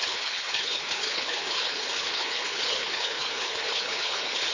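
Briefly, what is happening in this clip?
Allis-Chalmers WD45 tractor's four-cylinder gasoline engine running at idle with an even, fast beat, on its first run after a full restoration.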